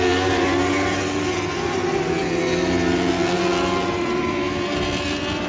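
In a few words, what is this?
race car engine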